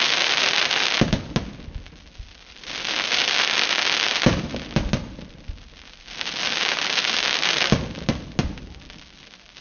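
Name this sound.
fireworks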